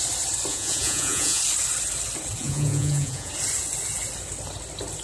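Stuffed ridge gourd and green chillies sizzling in a pan over a raised gas flame as the water they released boils off, with a spatula stirring them. The sizzle eases off somewhat toward the end.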